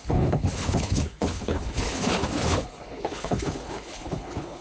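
Cardboard model-kit boxes being handled, rustling and scraping as they are moved across a cloth, busiest in the first half and quieter after.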